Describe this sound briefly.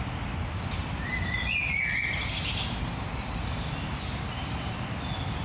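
Songbirds singing faintly in short chirps and trills, over a low steady background rumble.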